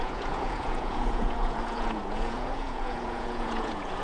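Small radio-controlled speedboat's electric motor running at a distance, a faint hum whose pitch wavers slowly, with wind rumbling on the microphone.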